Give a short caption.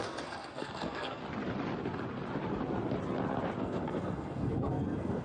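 Thunder.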